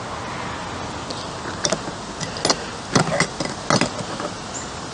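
Hard plastic toolbox being handled: a string of sharp clicks and snaps starting about two seconds in, the loudest about four seconds in.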